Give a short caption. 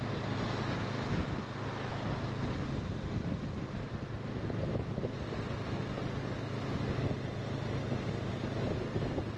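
Honda CB500X parallel-twin engine running at a steady cruise, with wind rushing over the microphone.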